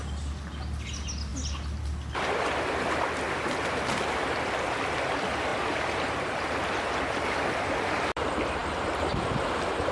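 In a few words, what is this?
birds, water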